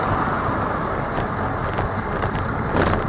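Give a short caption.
Steady wind and road noise of a bicycle ride, picked up by a bike-mounted action camera.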